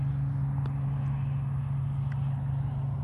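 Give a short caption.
A steady low motor drone, like an engine running somewhere nearby.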